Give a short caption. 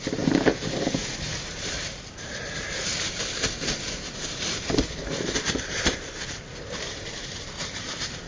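Plastic bag crinkling and rustling in a hand, with irregular crackles, as dead feeder chicks are pulled out of it and set down.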